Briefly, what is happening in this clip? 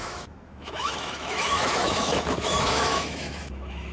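Traction Hobby Founder II RC crawler's 550 brushed electric motor and geared drivetrain whining in repeated bursts under throttle, over a rough rushing noise. The sound stops and starts abruptly several times.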